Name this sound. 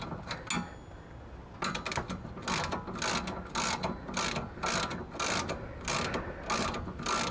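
ratchet wrench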